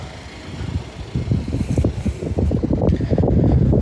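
Low wind rumble and irregular knocks of handling noise on a phone microphone, growing louder from about one and a half seconds in. Under them the power liftgate of a 2019 Chevrolet Blazer is opening, and a faint steady tone ends just after the start.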